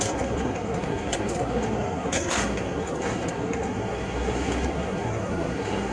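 A foil drink-powder sachet handled and cut open with scissors, giving light scattered clicks and crinkles over a steady background hum, with one sharp click about two and a half seconds in.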